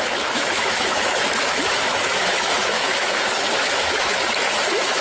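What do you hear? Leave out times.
Shallow creek running over rocks.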